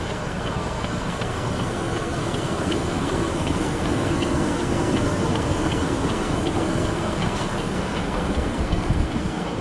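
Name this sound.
ticking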